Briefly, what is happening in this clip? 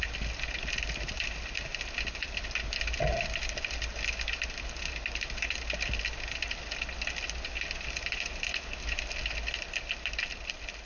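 Underwater sound picked up through a camera housing: a constant fine crackling of clicks over a low rumble.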